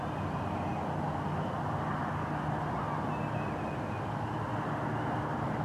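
Steady outdoor background hum and hiss, with faint, high, wavering bird calls a little past three seconds in.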